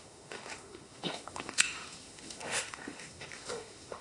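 Close-miked eating: two people biting into and chewing pizza and a burger, with irregular crunches and mouth clicks, the sharpest about two seconds in.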